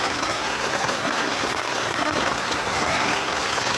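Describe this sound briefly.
Heavy rain falling steadily, heard from under a tarp shelter with the rain landing on the tarp and on the lake.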